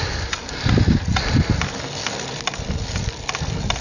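Bicycle ticking and clicking in irregular light clicks, with wind buffeting the microphone in low gusts about a second in.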